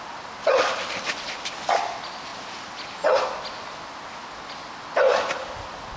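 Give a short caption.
A dog barking at a stick-wielding helper in protection (defence) training.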